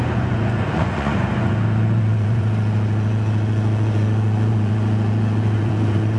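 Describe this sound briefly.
Scania 4-series 580 V8 truck engine heard from inside the cab, pulling at steady revs on the motorway with tyre and road noise underneath.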